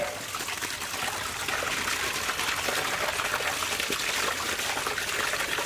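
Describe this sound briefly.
Tap water pouring into a metal basin and splashing over cow legs as they are scrubbed by hand.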